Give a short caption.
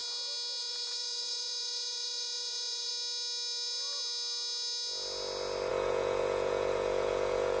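Makita DMP180 18 V cordless compressor running continuously, heard in a 10x time-lapse as a steady, high-pitched electric buzz.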